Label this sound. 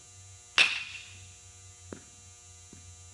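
baseball bat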